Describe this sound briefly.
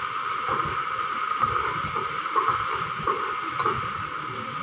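Chicken feet sizzling in a wok over a portable gas burner, with a steady hiss throughout, while a metal ladle scrapes and knocks against the pan in irregular strokes as they are stirred.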